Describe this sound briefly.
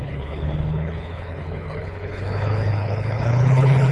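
Ford 7.3 Powerstroke turbo-diesel V8 pickup driving under load while towing a mini excavator on a trailer, heard from the truck bed with road and wind noise.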